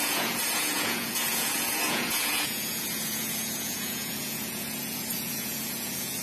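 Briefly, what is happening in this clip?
Carbon arc air gouging.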